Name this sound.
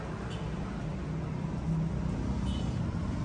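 traffic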